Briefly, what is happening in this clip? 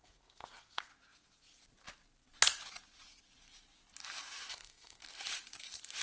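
Plastic packaging of a silicone phone case being crinkled and torn open by hand.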